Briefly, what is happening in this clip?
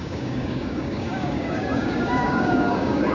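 Raptor, a Bolliger & Mabillard inverted steel roller coaster, with its train running through the elements.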